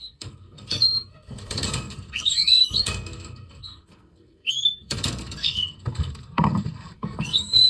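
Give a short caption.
Canaries calling.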